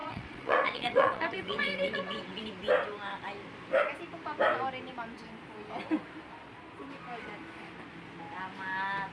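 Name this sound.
dog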